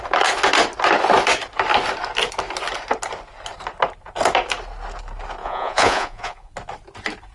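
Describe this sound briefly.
Clear plastic blister packaging crackling and clicking in irregular bursts as an anime figure is pried out of its tray, which holds it tightly.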